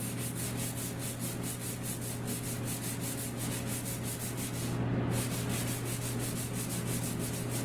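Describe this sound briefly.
Hand sanding with a sanding block on body filler over a pickup's steel hood.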